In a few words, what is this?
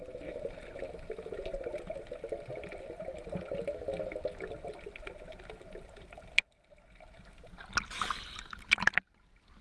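splash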